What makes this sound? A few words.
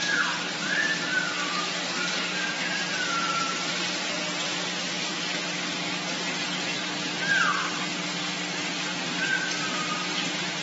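background noise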